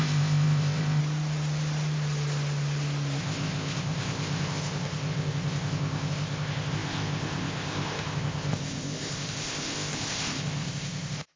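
Jet ski engine running at high throttle, a steady, even drone over the rush of wind and water spray; it cuts off abruptly near the end.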